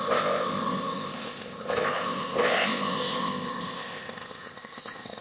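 Two-stroke Motoyama chainsaw running at high revs as it rips lengthwise through a meranti log. It surges twice about one and a half seconds in, then eases off and drops much quieter near the end.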